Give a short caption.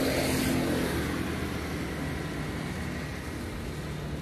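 Street traffic with a steady low rumble.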